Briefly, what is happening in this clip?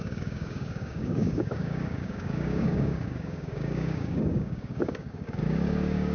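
Motorcycle engine revving up and down repeatedly as the rider rides the throttle over a rough, muddy dirt track.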